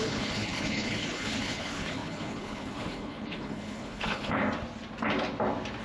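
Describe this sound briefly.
Case 721F wheel loader's diesel engine running under load while packing chopped rye silage.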